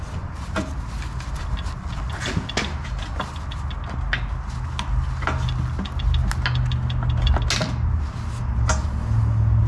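Scattered light clicks and taps of metal parts as an automatic-transmission valve body is handled and wiped with a shop rag on a steel bench, over a steady low hum.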